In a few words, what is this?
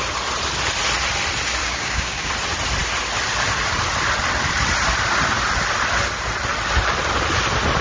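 boat wind noise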